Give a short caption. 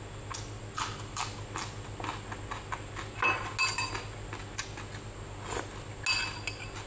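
A spoon and dishes tapping and clinking while someone eats, a scatter of small sharp clicks.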